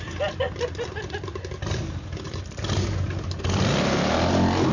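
Harley-Davidson motorcycle's V-twin engine running and revving hard during a burnout, building to a loud, rushing surge with a gliding pitch over the last second and a half.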